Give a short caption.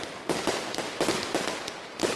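Fireworks display in a dense, unbroken barrage: rapid bangs and crackles overlapping one another without a pause, with a few brief steady high tones mixed in.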